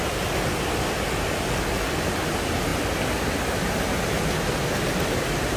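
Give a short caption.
Mountain stream rushing over rocks and a small waterfall pouring into a pool.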